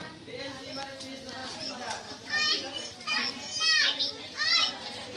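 Children's voices as they play, with several loud high-pitched shouts or squeals in the second half.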